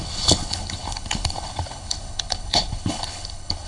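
A cash-envelope binder and its plastic zipper pouches being handled, rustling and crinkling with scattered light clicks. One sharp click comes a little past halfway through.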